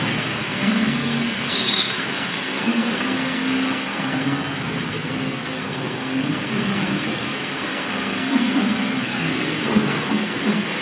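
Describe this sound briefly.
Muffled voices talking in the background over a steady hiss.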